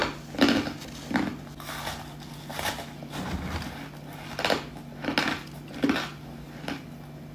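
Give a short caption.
A person biting and chewing crushed ice.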